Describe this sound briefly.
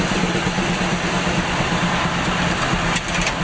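Sawmill machinery running with a steady engine drone.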